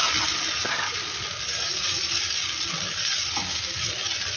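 Dosa batter sizzling with a steady, faint hiss on a hot tawa as a ladle spreads it in circles. A couple of soft ladle scrapes or taps come through, about a second in and again past three seconds.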